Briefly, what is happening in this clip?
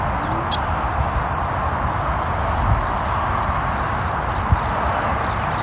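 Birds calling over steady outdoor background noise.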